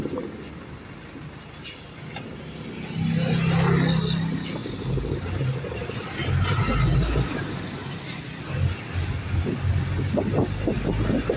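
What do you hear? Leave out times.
Engine and road noise of a moving vehicle heard from on board.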